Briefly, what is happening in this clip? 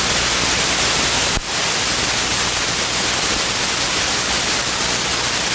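Static hiss from a radio receiver with a steady low hum underneath.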